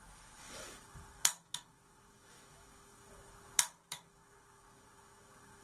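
Piezo pilot igniter on a gas water heater snapping three times, about two seconds apart. Each sharp click is followed a moment later by a softer one as the button is pressed and let go, while the pilot is being lit.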